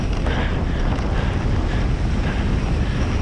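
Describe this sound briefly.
Wind rushing over the microphone as a mountain bike runs fast downhill on a dirt trail, with the tyres rumbling over the ground and the bike rattling in scattered clicks.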